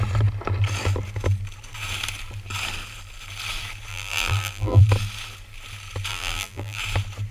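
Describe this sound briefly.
Footsteps crunching through shallow snow and dry grass, with dry stalks and brush rustling against clothing and a low thud at each footfall.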